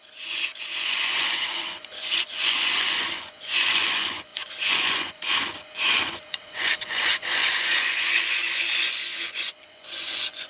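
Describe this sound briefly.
Gouge cutting the inside of a cherry platter spinning on a wood lathe.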